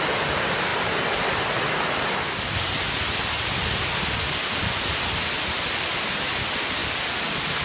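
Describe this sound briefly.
Waterfall: water spilling over rock ledges into pools, a steady, even rush.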